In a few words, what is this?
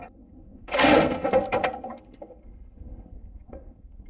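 machine gun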